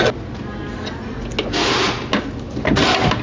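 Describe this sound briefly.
Stand mixer running steadily with a whine, its wire whisk beating castella sponge-cake batter in a steel bowl.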